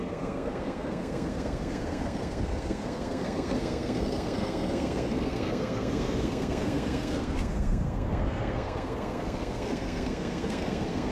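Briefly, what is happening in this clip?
Steady wind rumble on the microphone over sea waves washing against rocks.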